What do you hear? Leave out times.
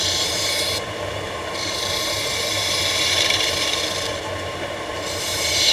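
Wood lathe running with a steady hum while a gouge cuts a spinning laminated wood blank. The hiss of the cut keeps breaking off and starting again as the tool is worked along the rest.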